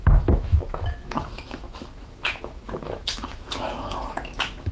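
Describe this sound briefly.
A person chewing and biting mouthfuls of beef and bone marrow close to the microphone, with many small wet clicks of the mouth.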